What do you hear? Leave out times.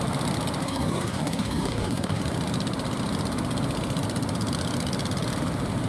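Strong, gusty wind buffeting the microphone over a steady rush of surf, with no clear engine tone.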